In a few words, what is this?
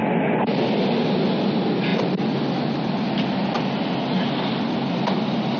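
vehicle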